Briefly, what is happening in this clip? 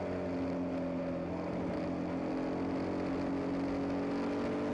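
Formula Vee race car's air-cooled Volkswagen flat-four engine at racing speed, heard from the cockpit and loud throughout.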